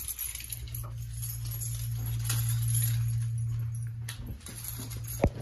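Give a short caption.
Footsteps and handling noise over a steady low hum.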